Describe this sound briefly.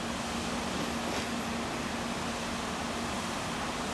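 Steady hum of a 923-series Doctor Yellow Shinkansen standing at the platform, its cooling fans and onboard equipment running.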